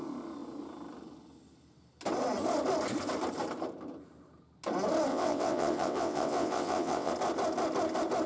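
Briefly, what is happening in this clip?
Ford 8N tractor's four-cylinder flathead engine cranked over on its starter in three long tries, the last a steady cranking with an even beat of compression strokes; the first try fades out slowly instead of stopping short. The engine does not keep running, and the long cranking is running the battery down.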